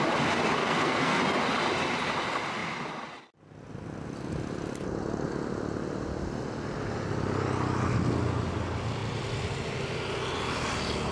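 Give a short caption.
Passenger train approaching and passing, its rumble and wheel clatter building to a peak.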